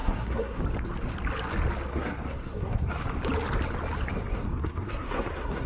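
Wind rumbling on the microphone over the steady wash of choppy sea around a small outrigger boat.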